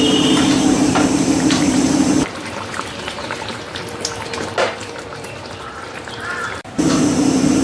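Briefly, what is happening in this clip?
A pot of fish curry bubbling gently on a gas stove.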